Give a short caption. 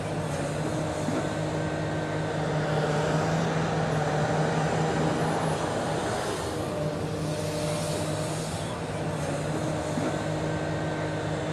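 Large Komatsu excavator's diesel engine working as it digs and loads sand into an articulated dump truck.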